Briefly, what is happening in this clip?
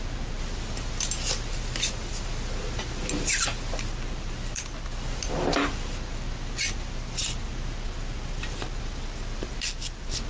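Scattered clicks, taps and scrapes of a cleaning rod and patch being worked through an AR-15 bolt carrier, and of the carrier being handled.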